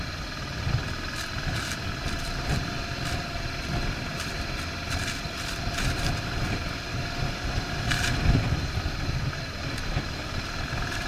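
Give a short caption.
Single-cylinder 650 dual-sport motorcycle engine running steadily at cruising speed on a dirt track, heard from on board with wind noise on the microphone and scattered sharp ticks and rattles.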